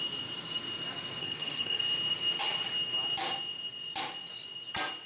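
Workshop noise: a steady high-pitched whine over a hiss, then, from about halfway through, four sharp knocks of a hammer on steel, roughly three-quarters of a second apart.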